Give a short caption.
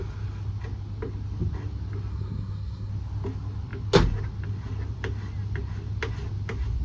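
Scattered light clicks and taps over a steady low hum.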